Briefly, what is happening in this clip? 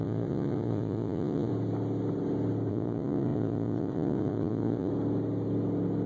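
Hacker-Craft mahogany runabout's inboard engine running under way.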